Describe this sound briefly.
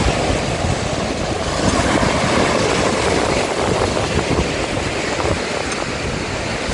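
Ocean surf breaking and washing on the shore, the noise swelling and easing with each wave.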